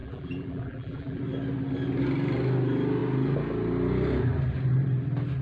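A motor vehicle's engine running, growing louder through the middle and easing off again, like a vehicle passing by. There is a sharp click near the end.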